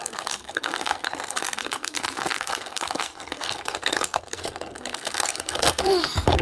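Clear plastic packaging crinkling and crackling as it is handled and pulled open, a dense run of irregular crackles that is loudest about five and a half seconds in, when the wrapper is held close.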